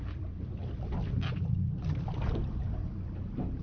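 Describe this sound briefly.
Steady low rumble of a boat on open sea, with wind and water noise, broken by scattered sharp knocks and clatters on deck.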